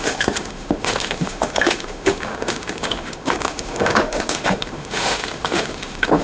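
Handling and movement noise: clothes rustling, scuffing and small irregular knocks as people shift and move about.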